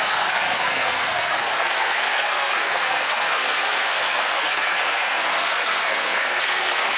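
Large stadium crowd of football supporters applauding steadily, celebrating their team's goal.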